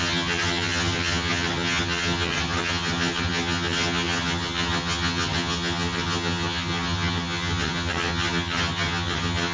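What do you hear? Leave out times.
Aging front-loading washing machine spinning out of control.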